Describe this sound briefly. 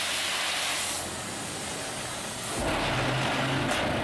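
Tipper truck with its body raised, diesel engine running while a load of gravel slides out with a steady hissing rush.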